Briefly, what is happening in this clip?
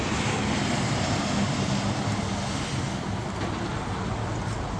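Street traffic.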